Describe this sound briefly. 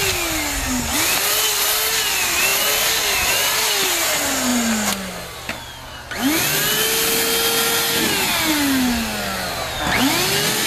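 Handheld Wagner electric paint sprayer spraying Plasti Dip, its motor whining steadily.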